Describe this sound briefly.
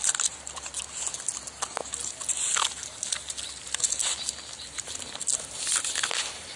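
Jack Russell terrier licking and biting chunks of ice and crusted snow: scattered, irregular crunches and crackles, with a few sharper crunches.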